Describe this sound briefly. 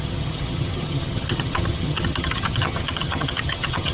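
Fast typing on a computer keyboard over steady rain.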